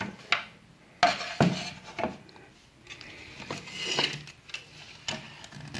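Hard plastic cabinet parts of a toy cassette recorder being handled on a bench: a series of light knocks and clicks, with a short rubbing sound about three and a half seconds in.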